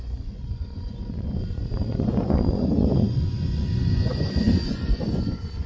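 Electric 330S RC helicopter flying, with a steady high motor whine over its rotor noise, which swells louder twice. Heavy wind rumbles on the microphone throughout.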